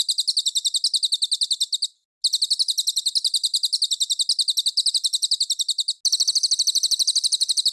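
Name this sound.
songbird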